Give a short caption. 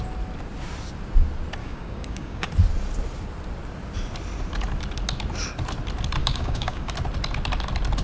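Typing on a computer keyboard: keystrokes clicking in irregular runs as words are entered.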